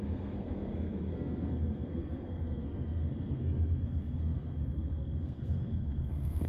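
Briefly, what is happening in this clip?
Subway car running, heard from inside.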